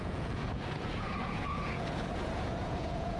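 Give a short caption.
Go-kart engine running hard on track, its pitch rising and falling over and over with the throttle through the laps, over a steady rushing noise.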